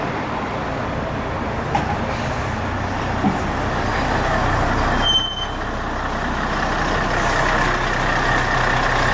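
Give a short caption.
Mercedes-Benz Integro intercity bus's diesel engine running steadily at close range.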